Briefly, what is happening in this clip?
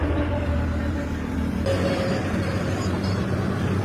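A motor vehicle passing on the road.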